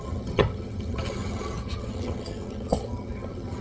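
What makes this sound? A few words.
blender jar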